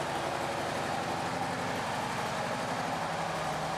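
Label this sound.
motorcycle engine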